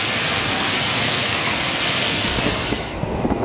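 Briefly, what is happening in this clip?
Steady rush of river water flowing over rapids, a smooth, even hiss.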